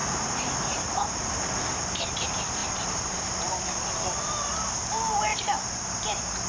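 A steady, high-pitched insect chorus, with a few faint short chirps over it in the second half.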